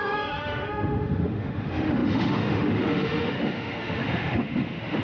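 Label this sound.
train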